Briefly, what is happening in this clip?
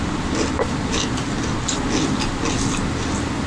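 Bare fingers mixing basmati rice with chicken curry on a steel plate: scattered small wet squishes and clicks at an uneven pace, over a steady low hum.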